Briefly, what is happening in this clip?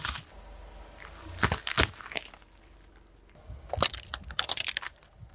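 A car tyre rolling over and crushing a string of objects, with many sharp cracks, snaps and crunches as brittle plastic and wood break under the wheel.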